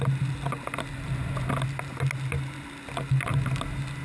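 Underwater sound picked up by a GoPro in its housing on a homemade deep-drop rig: a steady low hum with irregular sharp clicks and knocks.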